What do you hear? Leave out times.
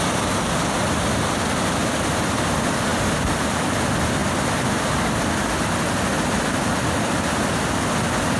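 The flooded Sèvre Nantaise river pouring over a weir: a loud, steady rush of water.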